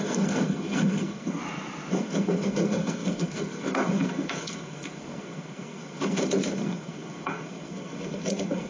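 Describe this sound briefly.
Hands trimming back the insulation on tail-light wires and handling the plastic tail-light housing: rustling and scraping, broken by a handful of sharp snips and clicks at irregular intervals.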